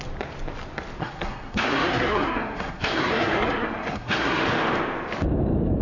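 Quick running footsteps on a hall floor during a sprint run-up to a vaulting box. Then three loud, sudden crashing thuds about a second and a quarter apart, each hanging on for about a second, before the sound turns muffled near the end.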